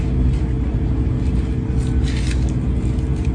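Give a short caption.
A steady low mechanical hum, like a motor or fan running, with a few light clicks scattered over it.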